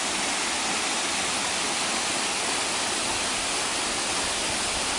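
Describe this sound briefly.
Waterfall: water rushing down a sloping rock face and into a shallow forest stream, a steady, even rushing noise.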